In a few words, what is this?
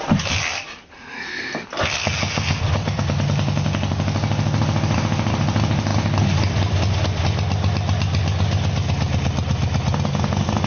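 motorcycle engine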